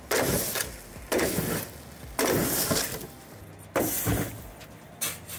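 Polystyrene foam burning and melting under molten aluminium: harsh, noisy crackling in bursts about once a second.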